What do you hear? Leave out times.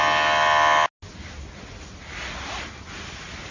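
Electric pet hair clippers running with a steady hum full of evenly spaced overtones, shaving a kitten's belly fur.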